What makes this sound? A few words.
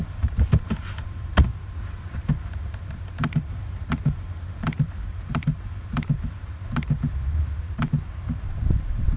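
computer mouse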